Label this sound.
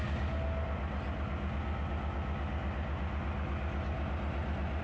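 locomotive engine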